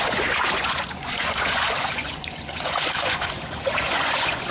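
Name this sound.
wading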